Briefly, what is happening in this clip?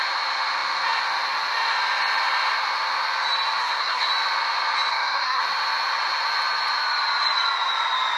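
ESU LokSound sound decoder in a model Union Pacific diesel locomotive playing diesel engine sound through its small onboard speaker: a steady engine drone with a high whine on top.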